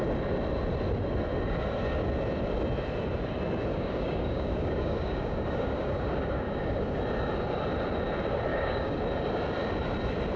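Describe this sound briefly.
The two Pratt & Whitney JT8D turbofans of a McDonnell Douglas DC-9-15(F) running at low power as it taxis.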